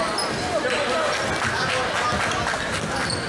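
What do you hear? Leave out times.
Live basketball game in an echoing gym: the ball bouncing on the hardwood floor, sneakers squeaking in short chirps, and the indistinct chatter and calls of players and spectators throughout.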